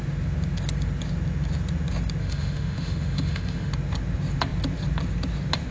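Screwdriver tightening a hose clamp on a cone air filter: a few light, irregular clicks and scrapes from the tool and clamp screw, more of them in the second half, over a steady low hum.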